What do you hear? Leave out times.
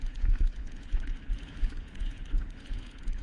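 Penn Senator 12/0 conventional reel working under the load of a hooked shark on 80 lb line, its gears and ratchet clicking.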